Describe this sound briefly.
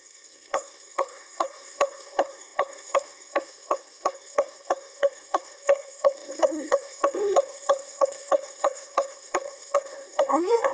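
Steady chopping.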